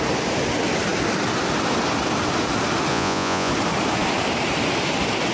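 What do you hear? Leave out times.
Brown floodwater pouring steadily over a concrete check dam and churning white below the spill.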